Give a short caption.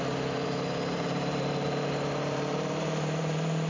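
Diesel pickup truck's engine at full throttle on a drag-strip pass: a loud, steady drone that climbs slowly in pitch.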